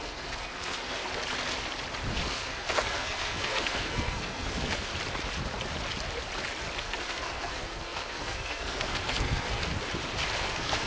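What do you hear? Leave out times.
Wind buffeting the microphone.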